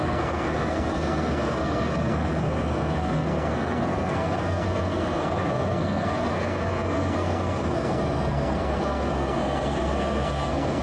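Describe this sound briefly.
Jet engine idling on the ground: a steady rumble with a faint high turbine whine.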